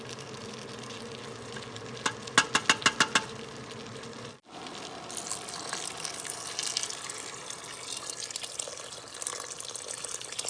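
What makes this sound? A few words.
water pouring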